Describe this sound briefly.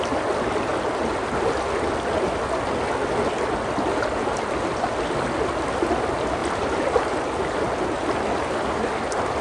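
Forest stream running, a steady rush of water.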